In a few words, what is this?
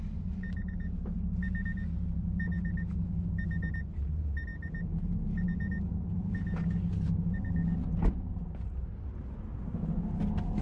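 car chime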